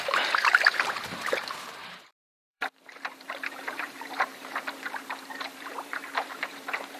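Water splashing as a largemouth bass is let go over the side of a small boat. The sound cuts out for about half a second a little over two seconds in. It then goes on as light ticking and patter of water around the boat, with a faint steady hum that stops near the end.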